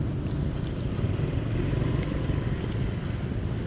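Honda Vario 125 scooter engine running steadily at low speed in slow traffic, a low rumble picked up from inside the rider's full-face helmet, with surrounding traffic behind it.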